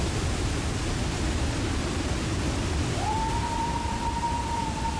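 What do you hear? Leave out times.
Tahquamenon Falls roaring steadily as it pours over the ledge, heard close up from behind the falling water.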